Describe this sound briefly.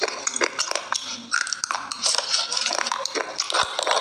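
Close-up wet chewing of a slate-pencil paste: many quick sticky clicks and smacks of the mouth working a soft, wet mass.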